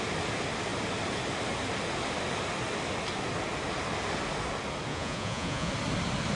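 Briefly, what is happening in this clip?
Ocean surf breaking and washing up a sandy beach, a steady continuous rush of waves.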